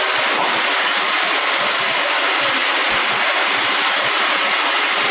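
Water running from a bathtub tap into the tub, a steady rush that starts just after the beginning.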